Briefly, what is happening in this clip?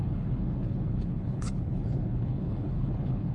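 Steady low rumble of an Airbus A380's cabin noise in cruise flight, the airflow and engines heard from inside the cabin, with a few light clicks scattered through it.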